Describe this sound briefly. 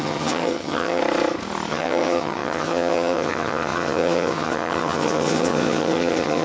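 Dirt bike engine ridden hard over a motocross track, its pitch rising and falling as the throttle is opened and chopped.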